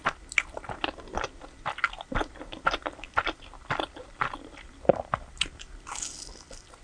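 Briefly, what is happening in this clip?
Close-miked eating: a person biting and chewing food, with many sharp, irregular crunchy clicks.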